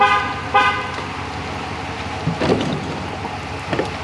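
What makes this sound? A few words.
car horn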